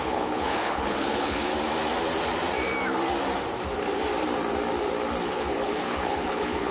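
Motorcycle engine running steadily at high revs as it circles inside a wall-of-death drum, with a short high-pitched glide about two and a half seconds in.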